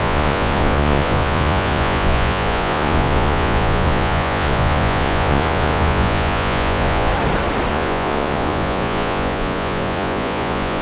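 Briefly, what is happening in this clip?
Steady, loud rushing of a mountain waterfall, an even wash of falling water with no break.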